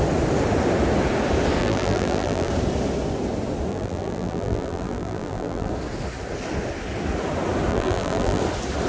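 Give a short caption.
Ocean surf breaking and washing up a sandy beach.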